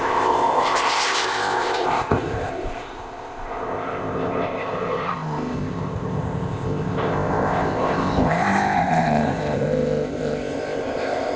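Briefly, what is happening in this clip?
MARC Ford Focus race car's 5.0-litre Coyote V8 at racing speed, passing several times. Its pitch climbs under acceleration and drops on lifts and downshifts, with a few sharp exhaust pops on the overrun.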